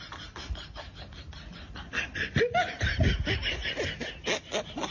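A person snickering in quick, breathy puffs of held-back laughter, breaking into louder voiced laughing a little past one and a half seconds in.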